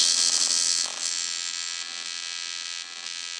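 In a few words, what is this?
TIG welder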